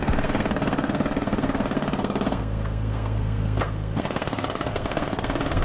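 Hydraulic breaker attachment on a tracked mini skid steer hammering rapidly into a concrete slab, over the machine's steady engine hum. The hammering stops for about a second and a half in the middle, leaving only the engine running, then starts again.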